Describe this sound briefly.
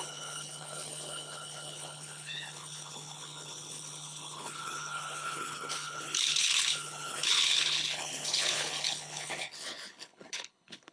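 A calico cat crunching dry kibble from a plastic bowl.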